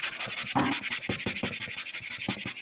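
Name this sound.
burnishing tool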